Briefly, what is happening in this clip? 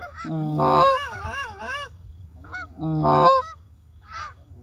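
Goose calls blown by a hunter to call in a flock of Canada geese.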